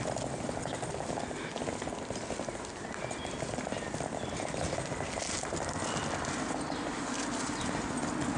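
Footsteps of people walking on paving stones, a dense run of light clicks and scuffs that goes on throughout.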